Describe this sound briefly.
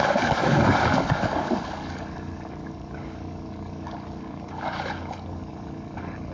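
A hooked fish thrashing and splashing at the water's surface as it is reeled in to the bank.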